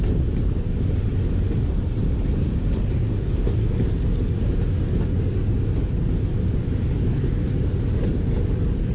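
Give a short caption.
Passenger train running along the track, heard from the open door of a moving coach: a loud, steady low rumble of wheels on rails with a few faint clicks.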